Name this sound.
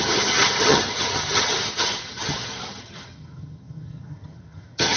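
plastic bag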